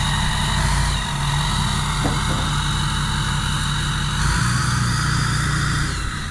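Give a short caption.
2007 LBZ Duramax 6.6-litre turbo-diesel V8 pickup running at idle as it creeps forward, a steady diesel rumble. A thin high whine sits over it and shifts in pitch a few times.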